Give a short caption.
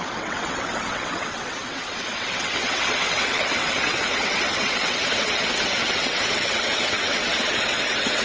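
Small mountain stream running over rocks.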